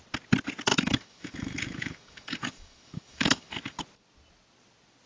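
Typing on a computer keyboard: a quick, uneven run of keystrokes that stops about four seconds in.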